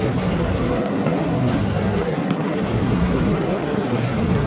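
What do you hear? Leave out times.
Mascletà firecrackers exploding in a dense, unbroken barrage, the bangs so close together that they run into one continuous din.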